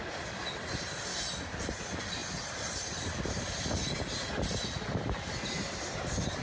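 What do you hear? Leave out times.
Freight train of open-top gondola cars passing close by: a steady rumble of wheels on rail.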